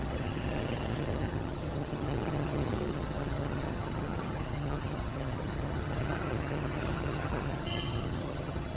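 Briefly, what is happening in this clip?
City street traffic: cars, buses and motorbikes running and passing.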